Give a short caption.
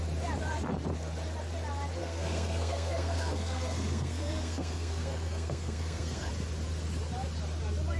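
A boat's engine droning steadily, with water rushing and splashing past the hull and wind buffeting the microphone.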